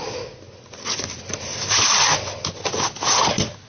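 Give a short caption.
Hands handling a plastic VHS clamshell case and the cassette inside it: short scraping and rustling noises.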